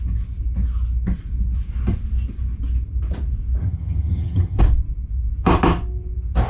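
A spatula scraping around the metal bowl of a KitchenAid stand mixer in short repeated strokes. About four and a half seconds in there is a loud knock, then a double clank a second later as the mixer's tilt head is lowered. Just before the end the mixer motor starts with a steady whine.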